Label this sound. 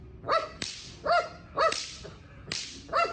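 dog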